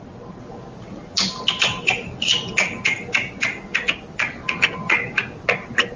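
Typing on a computer keyboard: after a second and a half of quiet, a run of separate key clicks, roughly three a second.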